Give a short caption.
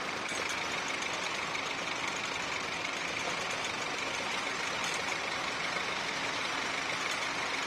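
Little grey Ferguson tractor's engine running steadily as it pulls a mounted three-furrow plough, with a couple of faint clicks.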